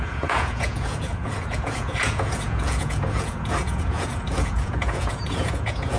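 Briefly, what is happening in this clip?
Scattered light clicks and taps of hands and a small hand tool working on the plastic intake cover panels of a Kawasaki Z H2 motorcycle.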